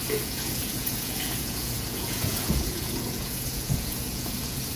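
Sockeye salmon fillet frying in olive oil in a skillet: a steady sizzle with scattered small crackles, and a soft knock about halfway through.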